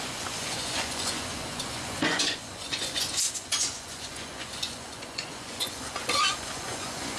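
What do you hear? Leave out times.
Steel crucible and lifting tongs clinking and clanking as a crucible of molten brass is handled and tipped for pouring, over the steady rush of a propane-fired melting furnace.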